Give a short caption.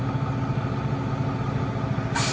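2020 Pierce Arrow XT fire truck's diesel engine idling steadily in the station bay after a cold start.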